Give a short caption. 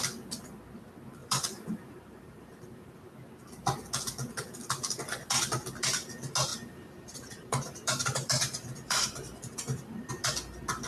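Typing on a computer keyboard: short irregular runs of keystrokes with brief pauses between them.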